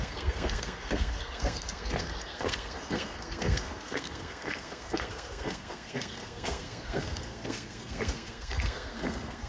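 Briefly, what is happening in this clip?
Walking footsteps on a hard paved lane, a steady run of short taps.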